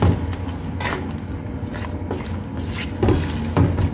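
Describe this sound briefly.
Chicken feet simmering in adobo sauce in a nonstick wok with a steady low bubbling and frying noise. A utensil knocks and scrapes against the pan now and then, a dozen or so irregular sharp clacks as the pieces are stirred.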